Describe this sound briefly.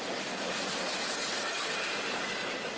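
Freight train of empty double-stack intermodal well cars rolling past close by.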